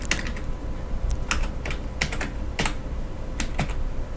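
Typing on a computer keyboard: a run of separate key clicks at an uneven pace, with short pauses between them.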